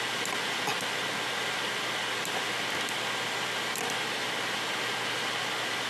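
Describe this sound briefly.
About ten faint, sharp clicks at a computer, scattered irregularly.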